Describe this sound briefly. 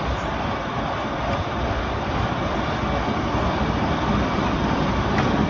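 Railway running noise, a steady low rumble of wheels on rail, growing slowly louder as a Class 73 electro-diesel locomotive comes alongside the coach.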